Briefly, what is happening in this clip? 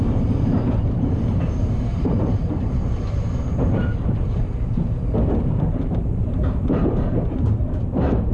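Ride noise inside a passenger car of the Resort Shirakami train, an HB-E300 series hybrid railcar set, running along the line. It is a steady low rumble with frequent irregular clicks and knocks from the wheels on the track.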